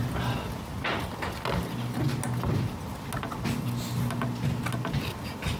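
Irregular small plastic clicks of the ZedBoard's pushbuttons and switches being pressed by a finger, the sharpest about one and a half seconds in, over a faint low hum.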